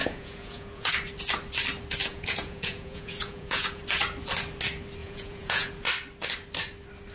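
Tarot deck being shuffled by hand: a run of crisp, irregular card flicks and slaps, about two or three a second, stopping near the end.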